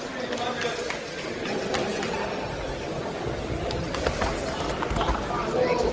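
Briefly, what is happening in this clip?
Indistinct chatter and calls from many voices across a large sports hall, with scattered sharp knocks.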